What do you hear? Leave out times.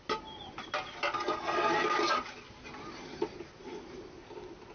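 Steel spoon clinking and scraping against a plastic bowl and a metal cooking pot as eggs are scooped up and lowered into the pot: a series of sharp clinks and knocks.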